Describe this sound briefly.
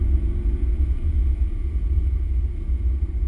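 Car engine and road noise at a steady cruising speed, heard from inside the cabin: a deep, even rumble that barely changes.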